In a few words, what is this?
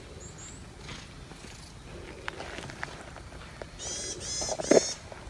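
cat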